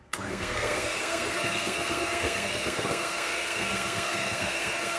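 Hanabishi electric hand mixer switched on just after the start, its pitch rising as the motor spins up, then running steadily at high speed with its beaters in thin cheesecake batter.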